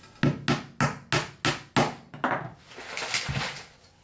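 A hammer striking about eight quick blows, roughly three a second, fastening metal strapping for radiant floor-heating cable to the subfloor, followed by a quieter scraping.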